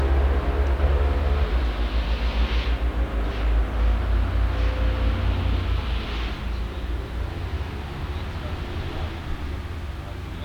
Scarborough, UK - motorcycle road racing 2012 ...
600-650cc twins practice ... Ian Watson Spring Cup ... Olivers Mount ... Scarborough ... binaural dummy head ... grey breezy day ...